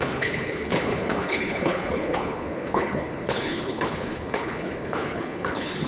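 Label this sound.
badminton racket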